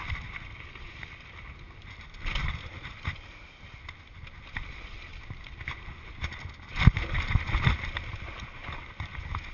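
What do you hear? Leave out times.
Mountain bike descending a dirt trail, heard from a camera riding on the bike or rider: wind buffeting the microphone and tyres rolling over dirt.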